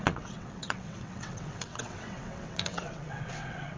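Ceramic soup bowl set down on a table with a sharp knock, followed by light clinks of a spoon and fork against the bowl.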